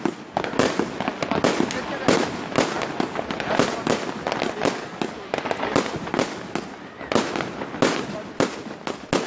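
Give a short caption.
Aerial fireworks going off overhead.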